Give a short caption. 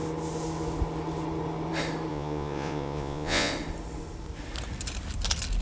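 A man breathing heavily in a series of sharp gasps and sighs, about five of them, over a steady low hum.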